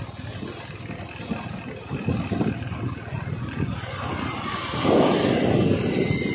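A vehicle engine running under rough, gusty rumbling noise on the microphone while the camera moves along the road. The rumble gets louder about four and a half seconds in.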